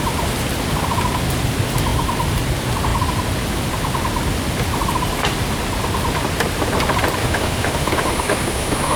種瓜路, 桃米里, 埔里鎮 - In the bamboo forest edge
In the bamboo forest edge
Zoom H2n MS+XY